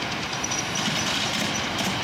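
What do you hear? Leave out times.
Miniature 5-inch-gauge steam locomotive running on a raised track, growing steadily louder as it comes closer.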